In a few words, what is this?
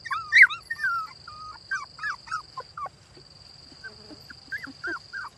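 puppy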